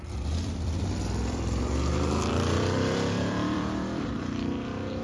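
Drag racing car engine accelerating hard, its pitch climbing steadily for several seconds, loudest around the middle and easing off near the end.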